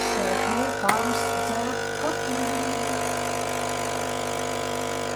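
Espresso machine's pump humming steadily as coffee is dispensed into a glass of frothed milk, with a sharp click about half a second in.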